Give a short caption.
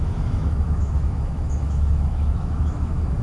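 Outdoor lake ambience: a low, steady rumble with a few faint bird chirps.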